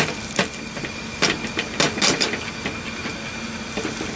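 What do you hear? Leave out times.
A utensil scraping and clinking in a frying pan as rice and meat are stirred and fried together, with a light sizzle.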